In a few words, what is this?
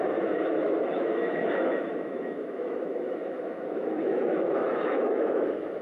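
jet airliner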